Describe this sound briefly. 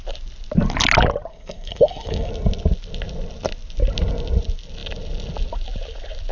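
Water gurgling and sloshing close around the microphone.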